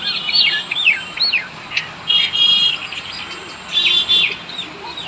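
Small birds chirping: a string of short high chirps and quick falling whistles, with two buzzier calls about two and a half and four and a half seconds in.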